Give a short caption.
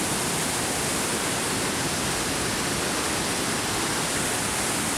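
Hog's Back Falls on the Rideau River, a waterfall in heavy whitewater flow, rushing in a loud, steady roar.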